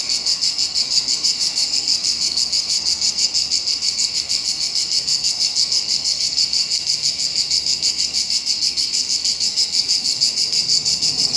Monsanto Forest Park, Lisboa, Portugal - #WLD2016 Monsanto Soundwalk listening point 1
#WLD2016
sound notes: soundscape close and loud, doors slamming, car tires reveal the surface they are driving on, voices and shrieks of children, cicada mating calls come in loud waves, an airplane descends, a group of teenage hikers, boots stomping on fallen pine needles